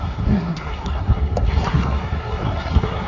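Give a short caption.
Wind buffeting the microphone: a steady, gusting low rumble.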